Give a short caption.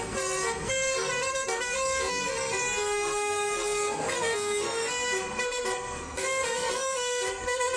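Basuri multi-tone 'telolet' air horn on a Po. Haryanto bus playing a tune: held notes change pitch one after another without a break, over the low rumble of the bus.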